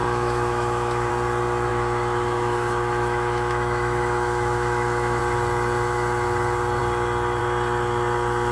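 Steady electrical hum with several held tones from the running equipment at the xTool D1 Pro laser engraver, with a faint click or two right at the start.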